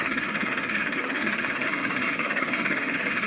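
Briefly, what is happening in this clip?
Super 8 movie projector running.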